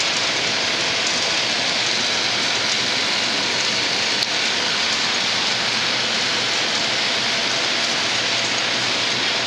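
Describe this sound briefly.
Lollipop pillow-pack packing machine running: a loud, dense, steady rattle like rain, with a faint low hum underneath.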